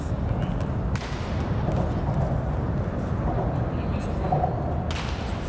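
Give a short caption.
Aluminum-or-wood contact is not shown, so.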